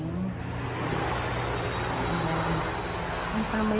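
Steady outdoor background noise that swells about a second in, with faint voices of people talking here and there.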